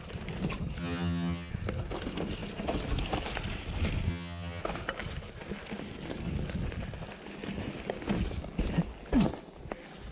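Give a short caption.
Full-suspension mountain bike (Giant Trance) ridden over a forest dirt trail: tyres rolling over dirt and roots, with the drivetrain and suspension clattering.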